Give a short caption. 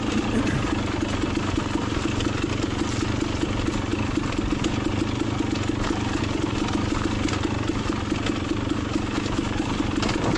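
Off-road motorcycle engine running steadily under way.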